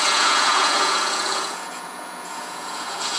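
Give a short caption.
A homemade flat steel parting tool cutting into small ebony beads spinning on a wood lathe.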